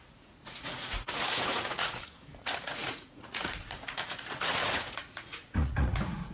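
Paper fast-food bags rustling and crinkling in irregular bursts, with a low thump about five and a half seconds in.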